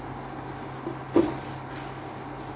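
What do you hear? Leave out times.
Kitchen handling as the olive oil bottle is put away: light clicks and knocks.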